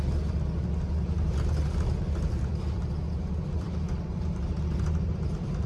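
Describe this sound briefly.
Interior of a Scania N230UD double-decker bus on the move, heard from the upper deck: its five-cylinder diesel engine drones steadily at a low pitch, over road and tyre noise, with occasional light rattles from the bodywork.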